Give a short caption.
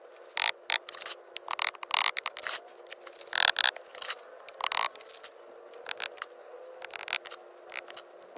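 Broken ceramic tile pieces clicking and clacking against each other as they are set down one at a time on a sand bed. The clacks come at irregular intervals over a faint steady hum.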